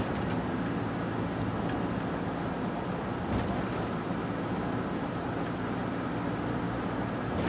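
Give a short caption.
Car engine hum and road noise heard from inside the cabin while driving steadily.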